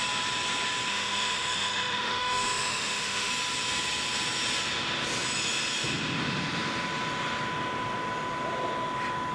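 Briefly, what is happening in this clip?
CNC tube-and-beam plasma cutting machine running, with a steady high whine throughout.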